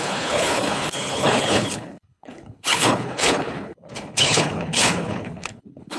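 Cordless impact driver running for about two seconds as it drives a screw into 29-gauge corrugated metal sheet, with a thin steady motor whine, then several short, sharp knocks.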